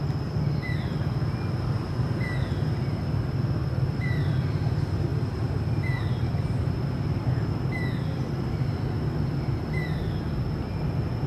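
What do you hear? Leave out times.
Outdoor ambience.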